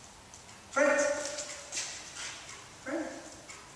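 A dog barks twice in a reverberant hall: one loud bark about a second in, and a softer one near the three-second mark.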